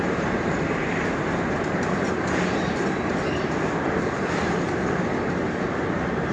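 Construction machinery running steadily during a concrete slab pour, a continuous engine-like drone with a faint clatter over it.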